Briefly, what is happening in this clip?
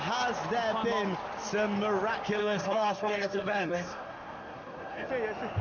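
Speech: a man talking, with no other clear sound.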